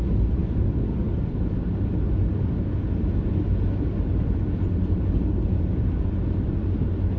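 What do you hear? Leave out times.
Steady road and engine noise inside a car's cabin while cruising on a highway: an even low rumble of tyres and engine.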